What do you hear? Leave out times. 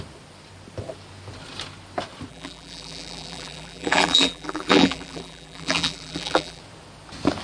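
Small metal tools and parts on a lathe clinking and knocking as they are handled and set down: scattered sharp clicks.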